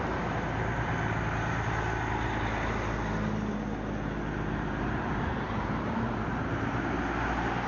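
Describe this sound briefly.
Heavy diesel trucks passing one after another, with a few cars among them; each one's engine noise swells as it nears and fades as it goes by, several times over.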